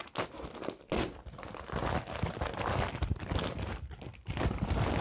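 Parcel packaging being torn open and crumpled by hand: irregular crinkling and tearing, with a sharp crack about a second in.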